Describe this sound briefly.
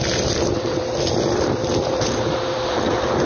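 Vacuum cleaner running with a steady motor whine, its crevice tool sucking up a pile of confetti, sequins, beads and foam bits from carpet, the debris crackling and rattling up the wand in a constant stream of clicks.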